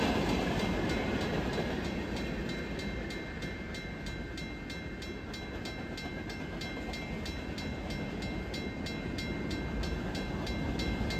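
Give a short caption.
Union Pacific mixed freight train rolling past fast.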